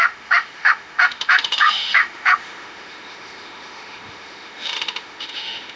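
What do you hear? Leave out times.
Wild turkey yelping.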